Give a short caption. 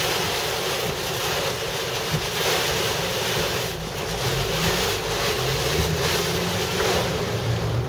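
Heavy rain and wind beating on a car, heard from inside the cabin: a steady, dense rush of rain on the roof and windshield.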